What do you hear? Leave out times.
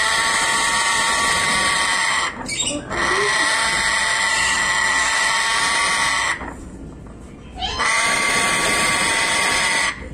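African grey parrot giving long, harsh, angry calls.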